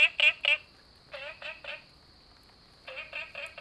綠屋民宿, 桃米里 Taiwan - Frogs sound
Frogs sound, Small ecological pool, Rainy Day
Puli Township, Nantou County, Taiwan, 27 August, 06:39